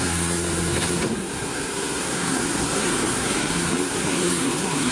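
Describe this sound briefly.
Gehl 6640 skid steer's diesel engine running steadily under throttle while the loader works and drives on gravel.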